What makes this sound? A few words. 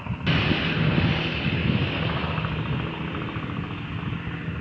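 engine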